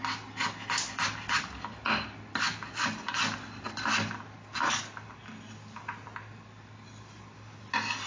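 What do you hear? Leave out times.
Chef's knife chopping a raw potato into cubes on a bamboo cutting board: quick irregular runs of sharp knocks of the blade on the board, broken by short pauses.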